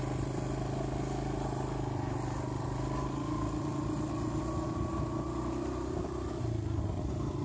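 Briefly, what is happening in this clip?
ATV engine running steadily while riding, its pitch rising and falling now and then with the throttle.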